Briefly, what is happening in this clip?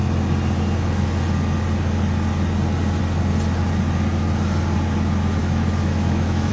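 Engine of a digger derrick utility truck running steadily, powering the boom that holds a transformer up at the pole.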